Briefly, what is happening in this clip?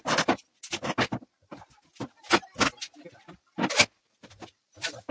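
Irregular clicks and knocks, a dozen or so short separate strikes, from hand tools and hands working against wooden wall-cabinet frames being fitted.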